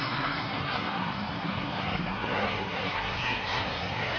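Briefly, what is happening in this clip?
Airbus A330-200 airliner's twin jet engines at approach power as it flies low past on landing.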